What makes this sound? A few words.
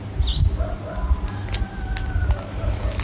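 handling noise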